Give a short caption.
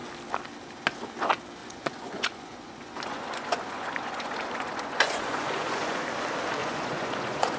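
Kitchen food-preparation sounds: a steady hiss over a low hum with scattered clicks.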